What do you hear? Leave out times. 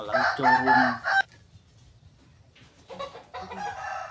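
A rooster crowing.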